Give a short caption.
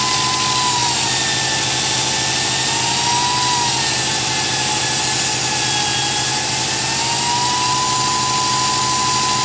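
Robot-mounted grinder grinding weld beads on a steel plate: a steady, loud machine whine that steps down slightly in pitch and back up again several times.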